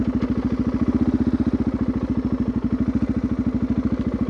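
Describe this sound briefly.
Adventure motorcycle engine running on a dirt track at steady speed.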